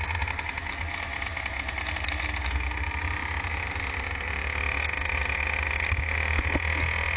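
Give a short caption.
Racing kart engine heard onboard at speed, its pitch rising along the straights and falling back into the corners several times over.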